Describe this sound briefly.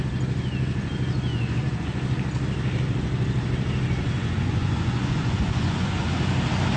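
A road vehicle passing on the street.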